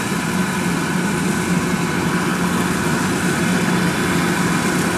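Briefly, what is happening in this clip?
Kubota DC-108X combine harvester's diesel engine and threshing machinery running steadily at a constant pitch under the load of cutting rice.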